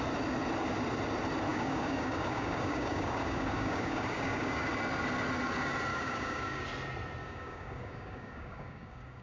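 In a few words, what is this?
train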